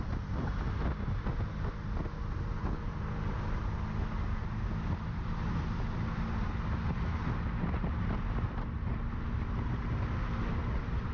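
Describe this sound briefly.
A motor vehicle driving on the road, recorded from a camera mounted on it.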